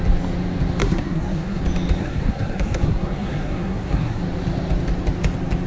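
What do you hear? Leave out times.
Typing on a computer keyboard: scattered, irregular key clicks as a short message is typed, over a steady low hum.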